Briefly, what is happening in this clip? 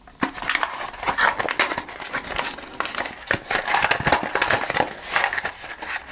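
Small plastic bags crinkling and rustling as they are handled and opened, with many irregular light clicks and crackles throughout.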